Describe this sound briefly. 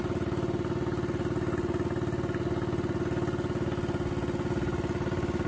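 Boat engine of a small wooden river boat running steadily under way, a loud even drone with a fast, regular pulse and no change in speed.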